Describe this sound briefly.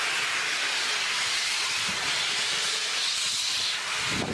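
BR A1 class 4-6-2 steam locomotive 60163 Tornado passing close at low speed.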